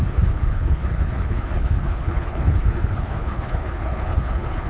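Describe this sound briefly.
Wind buffeting the microphone of an action camera on a bicycle descending a paved road at speed, a steady rush heaviest in the low end.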